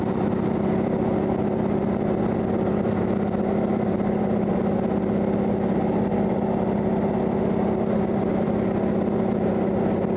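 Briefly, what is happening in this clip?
De Havilland Beaver's radial engine and propeller running at steady power in flight, heard inside the cabin as a constant, even drone.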